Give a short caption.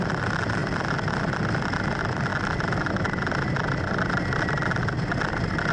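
Steady drone of a vehicle's engine with road and wind noise while cruising at highway speed.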